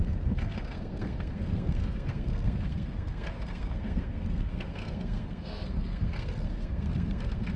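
A bicycle rolling over brick paving, with a steady patter of small rattles and knocks from the bike and its handlebar mount, under low rumbling wind noise on the microphone.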